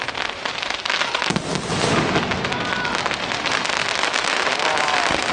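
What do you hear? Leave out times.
Fireworks display: aerial shells bursting.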